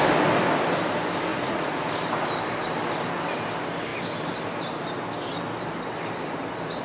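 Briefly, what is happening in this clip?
A dawn chorus of many small birds chirping rapidly and continuously.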